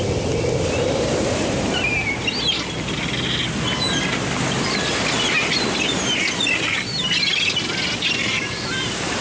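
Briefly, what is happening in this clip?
Nature ambience with scattered bird chirps over a steady low rumble and a slowly rising and falling tone.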